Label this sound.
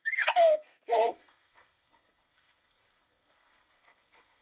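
baby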